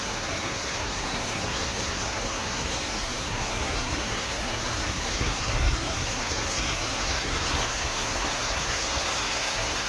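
Rain and wind at sea: a steady, even hiss of heavy rain, with low gusts of wind swelling about halfway through.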